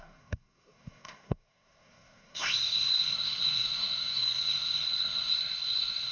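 Woodturning texturing tool's toothed wheel pressed against a bowl spinning on the lathe, cutting a serrated pattern into the wood. After a few light knocks it spins up with a rising shriek about two and a half seconds in, holds a deafening, steady, high-pitched whine, then cuts off suddenly near the end.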